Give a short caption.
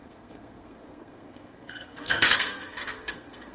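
Pet budgerigar chattering in short, loud, shrill bursts of chirps and warbles.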